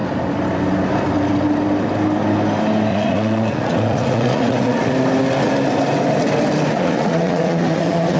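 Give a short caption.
Electric trams running.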